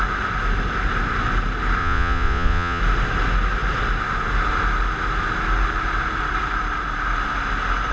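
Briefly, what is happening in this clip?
Wind rushing over a bike-mounted GoPro at track speed, over the single-cylinder engine of a KTM 390 Duke.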